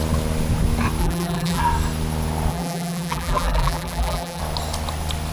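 A motor running steadily in the background: a low, even hum.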